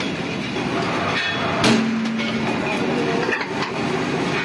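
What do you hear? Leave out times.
Steady, loud running noise of a heavy drilling machine working a steel truck wheel disc, with three sharp metal clanks that ring briefly.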